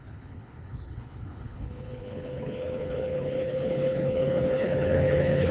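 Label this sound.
vehicle engine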